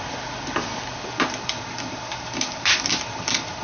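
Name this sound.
hex driver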